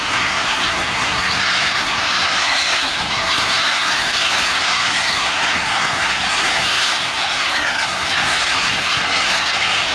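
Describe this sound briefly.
Wheels of a slow freight train's multi-bogie heavy-load wagon rolling and clattering over the track.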